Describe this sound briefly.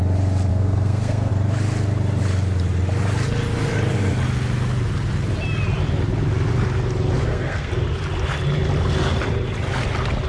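ATV engine running steadily while the quad wades through deep muddy water.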